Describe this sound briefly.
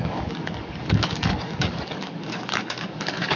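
Plastic courier mailer bag rustling and crinkling as it is handled, with irregular small crackles and taps.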